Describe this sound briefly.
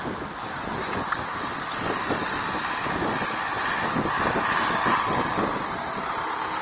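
Steady road-traffic noise.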